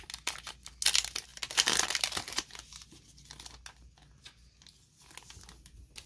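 Foil Pokémon booster-pack wrapper crinkling and tearing as it is pulled open by hand. The crinkling is loudest from about a second in to halfway, then drops to fainter, scattered rustles.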